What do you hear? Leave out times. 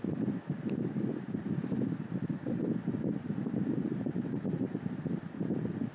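Irregular low rustling and buffeting on the microphone of a handheld phone carried while walking, with scattered small knocks.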